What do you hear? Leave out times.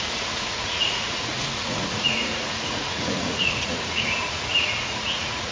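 Hummingbirds' short, sharp chip calls, about nine of them at irregular intervals, over a steady outdoor hiss.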